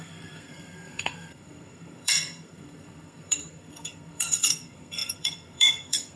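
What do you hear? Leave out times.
A metal fork clinking and scraping against a china plate as shredded chicken is pushed off it into a stainless steel pot.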